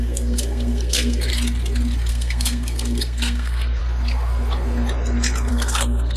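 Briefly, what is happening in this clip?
Plastic wrapper crinkling as a monaka is unwrapped, and the crisp rice-wafer shell cracking under the fingers, over the steady hum of an ice cream roll cold-plate machine.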